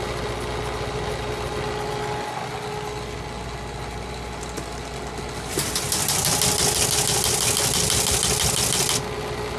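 Teletype Model 28 ASR with its motor running in a steady hum; about five and a half seconds in it starts printing, a fast, even clatter of type strikes at about six characters a second that stops suddenly some three and a half seconds later. The strikes are the printer typing out characters received as audio tones through its acoustic coupler modem at 45.45 baud.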